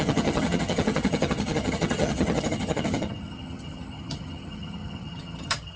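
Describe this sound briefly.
Proxxon PD 250 mini lathe running with a steady motor hum while the tool cuts metal.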